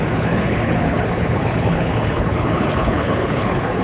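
Steady low background rumble and hum of room noise, with no distinct events.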